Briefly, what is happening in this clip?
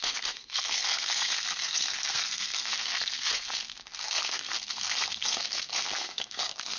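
Small clear plastic packet being crinkled and torn open by hand.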